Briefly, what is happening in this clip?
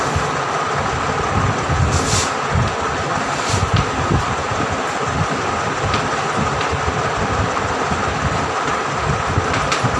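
Chalk tapping and scraping on a blackboard as a heading is written, with a few brief sharp clicks. Under it runs a steady background hum and hiss.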